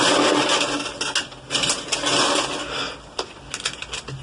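Plastic crinkling and clicking as hands peel and pry open the layered plastic ball of an L.O.L. Surprise doll, with a few sharp clicks between two stretches of crackle.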